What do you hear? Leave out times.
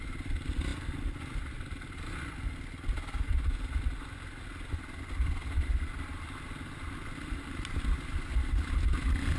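A dirt bike's engine running as it rides a rough dirt trail, heard from a camera on the bike, with an uneven low rumble and a few sharp knocks.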